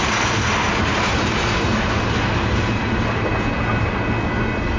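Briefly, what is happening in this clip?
Union Pacific manifest freight train rolling past: a steady rumble and rattle of tank cars and covered hoppers moving over the rails.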